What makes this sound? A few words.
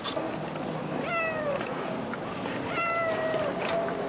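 cat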